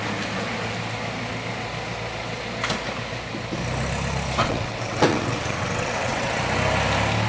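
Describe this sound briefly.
Vintage road vehicles running.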